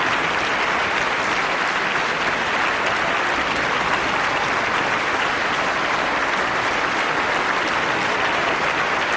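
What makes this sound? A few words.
audience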